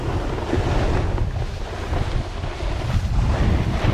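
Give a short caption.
Wind buffeting the GoPro Max's microphone during a snowboard run, a steady heavy rumble.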